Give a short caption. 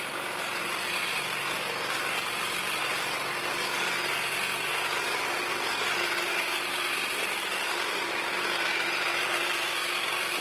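Black+Decker GTC18504PC 18V cordless hedge trimmer running steadily, its motor driving the reciprocating blades as they cut through a leafy hedge.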